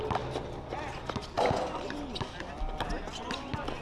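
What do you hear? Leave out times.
Basketball bouncing on an outdoor court, a scattering of irregular thuds, with background talk from players and onlookers.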